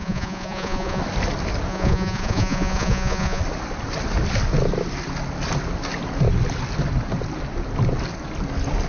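Wind buffeting the microphone in a low, uneven rumble, with river water lapping and splashing against a kayak's hull in short irregular slaps.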